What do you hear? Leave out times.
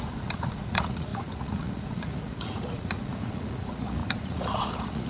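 A small boat's motor running steadily at trolling speed, a low even hum.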